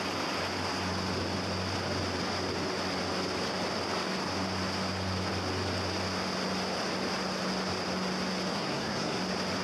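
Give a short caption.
Motorboat engine running steadily under the rushing, churning water of its wake.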